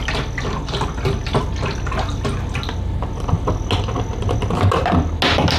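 Chicken broth gurgling as it is poured from a carton into a measuring cup, followed later by a few knocks and rustles as the carton is capped and set down.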